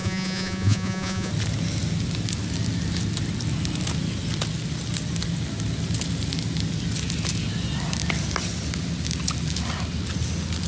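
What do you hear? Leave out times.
Charcoal fire crackling under fish grilling on stick skewers.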